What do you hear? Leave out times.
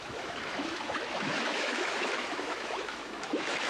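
Bow wave of the sailing ship STS Malcolm Miller under sail in a light wind, heard from the lee quarter.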